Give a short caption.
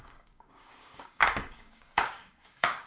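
Hands opening a cardboard trading-card box and handling its packaging and contents: an irregular string of sharp clicks and knocks, with soft rustling between them.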